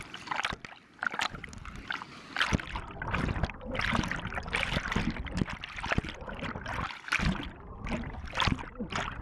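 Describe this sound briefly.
River water splashing and sloshing over a waterproof action camera at the surface in rapids.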